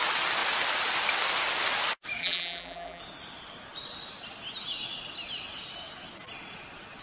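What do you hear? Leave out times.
Nature ambience in three sections that cut abruptly.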